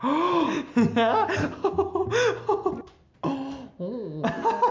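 A man laughing and making wordless vocal noises and exclamations.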